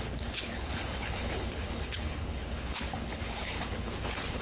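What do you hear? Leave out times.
A puppy scuffling on a carpet and mouthing a plush toy: soft, irregular rustling with scattered light clicks and taps.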